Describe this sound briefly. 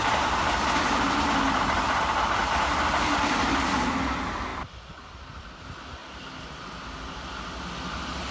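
Keihan electric trains passing at speed close to the platform, three passes one after another: the rumble and rattle of wheels on the rails, with a motor whine that slides down in pitch.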